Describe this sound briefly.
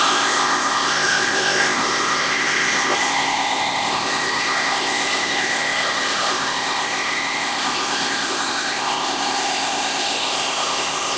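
HOMAG CNC woodworking machining centre routing a wooden panel.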